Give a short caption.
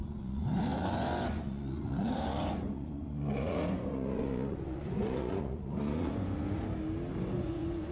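Rock bouncer buggy's engine revving hard in repeated rising and falling bursts as it claws up a steep rock-and-dirt hill climb.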